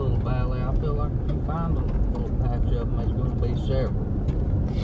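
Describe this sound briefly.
Vehicle cabin road noise.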